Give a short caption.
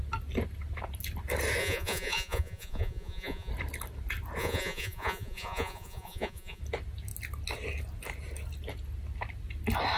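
A person eating Liuzhou snail rice noodles.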